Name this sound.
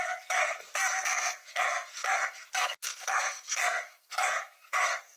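dog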